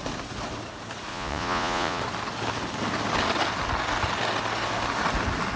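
Edges scraping and hissing over packed, chopped-up piste snow while riding downhill, building about a second in and easing off near the end, with a low rumble of wind on the microphone.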